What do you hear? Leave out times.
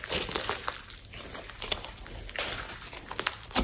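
Hands squeezing and stretching slime full of foam beads, making irregular sticky crackles and pops.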